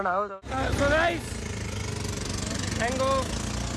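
Short bursts of a person's voice over a steady low rumble. The rumble starts abruptly about half a second in, and the voice comes in again about a second in and about three seconds in.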